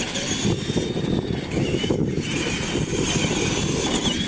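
Radio-controlled monster trucks racing on dirt: a high whine from their motors and gears that wavers in pitch with the throttle, over a steady low rumble.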